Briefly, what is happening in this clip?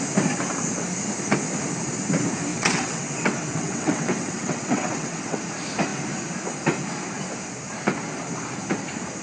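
Steam-hauled passenger train pulling away along a platform.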